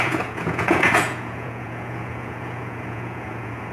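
A few clicks and clatters of a metal ladle being picked up and scooping a potato ball off a plate, in the first second or so, then only a steady low hum.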